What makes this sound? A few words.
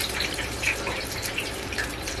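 deep fryer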